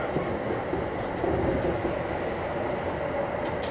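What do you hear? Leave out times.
Kintetsu 1021 series electric train, a Hitachi GTO-inverter car, running at speed between stations, heard on board. A steady rumble of wheels on rail with a faint steady whine, and now and then a click from the rail joints.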